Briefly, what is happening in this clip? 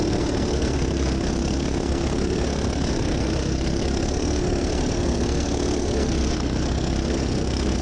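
Racing go-kart's Predator single-cylinder four-stroke engine running hard, heard up close from on board the kart, its pitch wavering a little up and down as it goes.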